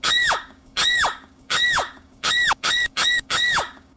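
A young woman's voice shrieking seven times in short, very high-pitched squeals, each ending in a sharp downward swoop, the last four quicker together. They are so loud they hit full scale and distort the webcam microphone.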